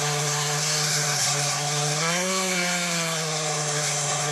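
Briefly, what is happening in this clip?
Stihl MS461 single-cylinder two-stroke chainsaw cutting green fir at high revs, its pitch sagging under load and recovering a few times.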